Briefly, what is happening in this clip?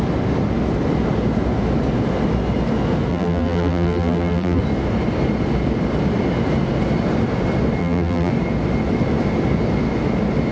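Cabin noise of a JR Kyushu 800 series Shinkansen running at speed: a steady, loud rumble of wheels and air, with a thin high whine held throughout.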